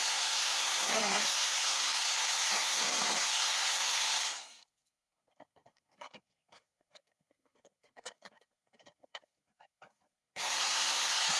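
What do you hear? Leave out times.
Benchtop drill press running as it drills into a metal plate held in a vise.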